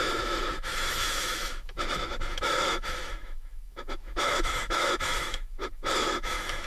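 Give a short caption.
A person breathing hard: a run of noisy, gasping breaths broken by short pauses.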